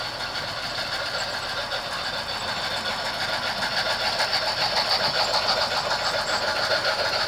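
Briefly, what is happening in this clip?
HO scale model freight train rolling past close by, its metal wheels clicking over the rail joints in a rapid, steady stream.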